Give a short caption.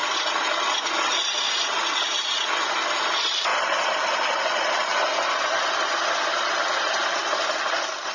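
Hand-held turning chisel cutting into a wooden spindle spinning on a lathe: a steady, rough scraping hiss of shavings coming off, dipping only briefly a couple of times.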